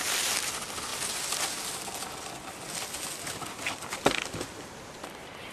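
Dry branches and leaf litter rustling and crackling as firewood is carried, with a loud burst at the start and a sharp snap of a stick about four seconds in.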